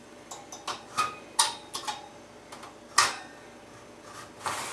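Metal clinks and clanks of an oven rack and a metal cake pan being handled as the rack is pulled out: several sharp knocks, the loudest about three seconds in, then a short scrape near the end.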